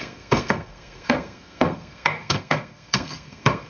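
Heavy cleaver chopping spit-roasted pork on a round wooden chopping block: about ten sharp chops at an uneven pace.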